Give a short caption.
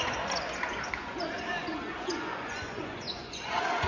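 Basketball dribbled on a hardwood gym floor, single sharp bounces scattered through, over continuous chatter of crowd and player voices in a large echoing gym.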